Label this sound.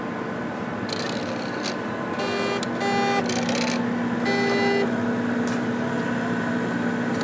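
autosampler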